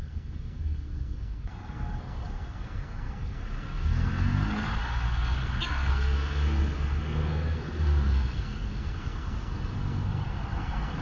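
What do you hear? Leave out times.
Road traffic: vehicle engines running and passing.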